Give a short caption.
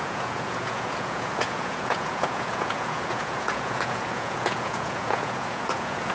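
Steady rain falling on the tent, heard from inside.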